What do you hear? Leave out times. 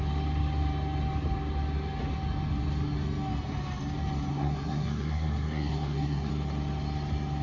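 Bobcat MT85 mini track loader's 24.8 HP Kubota diesel engine running steadily while the machine drives and turns on its rubber tracks, the engine note shifting several times with load.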